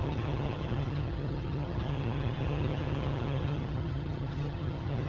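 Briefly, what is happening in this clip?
Heavy tow truck's diesel engine running steadily at low revs while the truck backs slowly, heard from inside the cab as a constant low drone.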